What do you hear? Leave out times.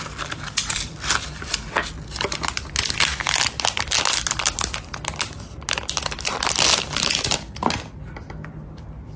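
Packaging being crinkled and torn open by hand.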